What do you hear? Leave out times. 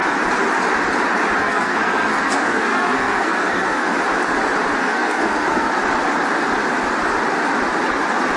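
Large congregation praying aloud all at once: many voices blend into a steady, even wash of sound in which no single voice stands out.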